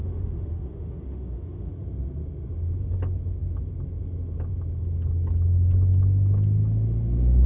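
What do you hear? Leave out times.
A 1.8-litre Mazda Miata's four-cylinder engine breathing through a Fujitsubo RM-01A cat-back exhaust, heard close to the tailpipe.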